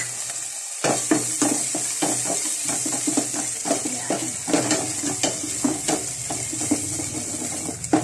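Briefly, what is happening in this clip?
Garlic, onion and shrimp paste sizzling in oil in a stainless steel pot.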